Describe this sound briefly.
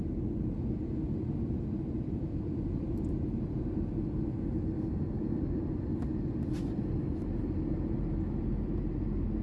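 Steady jet engine and airflow noise heard inside an airliner cabin, a deep, even rumble.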